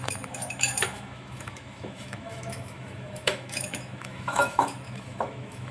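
Scattered light clinks and clicks from hands patting potato tikki mixture into patties over a ceramic bowl and plate, with bangles on the wrist knocking together. A steady low hum runs underneath.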